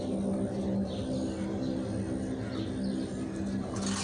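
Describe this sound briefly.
Birds chirping in short falling notes a few times over a steady low hum.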